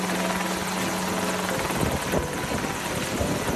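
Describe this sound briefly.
Light helicopter running close by.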